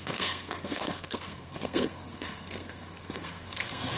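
Small paper leaflet from a Kinder Surprise egg crinkling as it is handled and folded in the fingers: a run of crisp crackles, thinning out, then a soft rustle near the end.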